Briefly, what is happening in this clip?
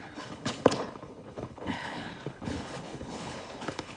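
Handling and opening a cardboard doll box: irregular scraping, rustling and a few sharp knocks of cardboard and packing.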